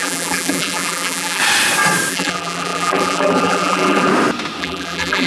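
Steel scraper shafts clinking and clattering against each other and a steel mesh rack as they are handled, with short metallic rings, over a steady hiss. The clatter is heaviest about two and a half seconds in and again near the end.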